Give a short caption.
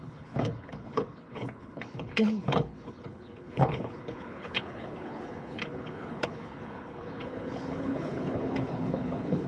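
Steel-on-steel clanks and knocks as tow truck boom cylinder parts are worked back into place by hand.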